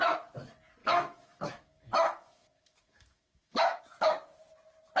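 Small dog barking sharply in two bursts: five barks, a pause of about a second and a half, then three more.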